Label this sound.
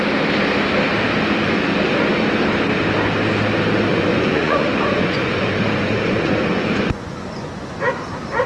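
train, dog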